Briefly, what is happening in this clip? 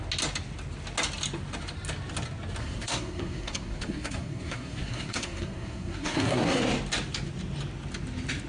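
Scattered small clicks and taps of hands working on an opened laser printer's circuit board and plastic housing.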